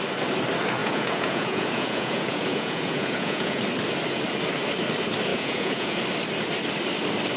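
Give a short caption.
Third-scale Burrell showman's steam traction engine running on the move, a steady mechanical clatter with occasional clicks that slowly grows louder.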